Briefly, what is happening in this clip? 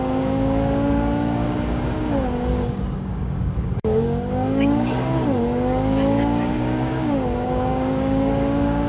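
Stage 3 big-turbo Audi TT RS 2.5-litre turbocharged five-cylinder engine pulling at full throttle, heard from inside the cabin. Its pitch climbs through each gear and drops sharply at each quick upshift of the dual-clutch gearbox, three shifts per pull.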